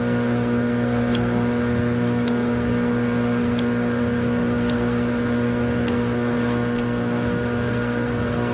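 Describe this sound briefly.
Microwave oven running: a steady electrical hum from its high-voltage transformer and magnetron, with faint scattered ticks.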